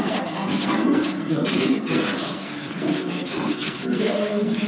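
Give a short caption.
A shop towel scrubbing dirt off a green-painted metal fender: continuous rough rubbing made of quick, irregular strokes.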